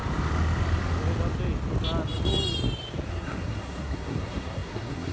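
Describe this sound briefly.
Motor vehicle running on the road, a steady low rumble of engine and road noise.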